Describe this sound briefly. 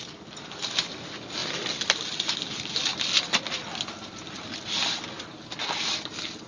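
Scattered light clicks, taps and rustles over a faint steady hum.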